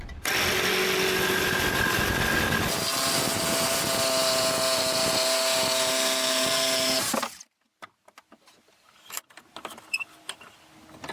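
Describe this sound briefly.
Jigsaw cutting through a wooden plank along a marked handle outline.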